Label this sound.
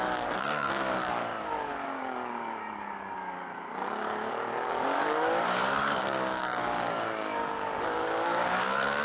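race car engine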